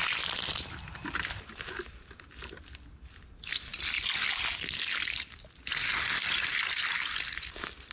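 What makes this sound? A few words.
pouring water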